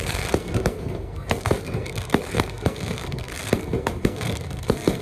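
Aerial fireworks bursting in quick, irregular succession, about two to three sharp bangs a second, over a steady background rumble.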